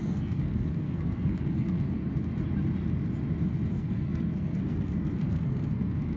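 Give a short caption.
Boeing 737-800 cabin noise in flight: a steady rumble from the engines and rushing air.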